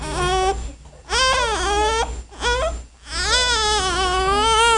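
Newborn baby crying in a run of wavering, high-pitched wails, four bouts with short gasps between them, the last one the longest at almost two seconds.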